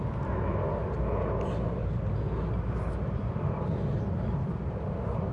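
Steady low outdoor rumble, with faint short hisses every second or so.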